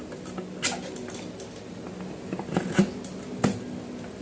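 Plastic stand-fan blade being handled and pushed onto the motor shaft by hand: several light clicks and knocks, the strongest about three seconds in, over a steady low hum.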